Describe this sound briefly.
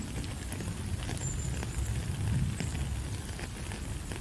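Steady rain falling: an even hiss full of fine ticks from the drops.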